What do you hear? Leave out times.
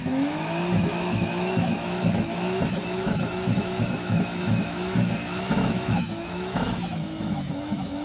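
Nissan S13 with a swapped RB20DET turbocharged straight-six, held at a steady high engine speed in a stationary burnout, its rear tyres spinning and squealing.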